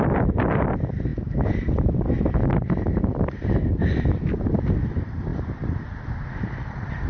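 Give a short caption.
Wind buffeting the phone's microphone in gusts, a loud, uneven rumble.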